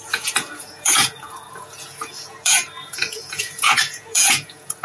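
Metal fork clinking and scraping against a stainless steel saucepan while glass noodle salad is tossed in it, in irregular strokes with a few louder clinks.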